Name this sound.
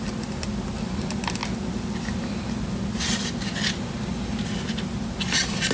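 scratching on wood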